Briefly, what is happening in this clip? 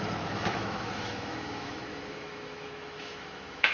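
Electric oven running with a steady hum that slowly fades.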